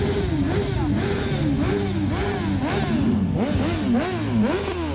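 Several motorcycles riding past one after another, their engines revved up and down again and again, about two revs a second, over the steady run of the other bikes.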